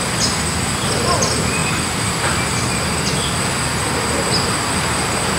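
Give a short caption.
Steady insect chorus, two continuous high-pitched shrilling bands.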